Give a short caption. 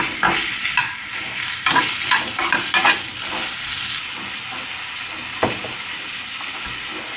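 Food stir-frying in a frying pan.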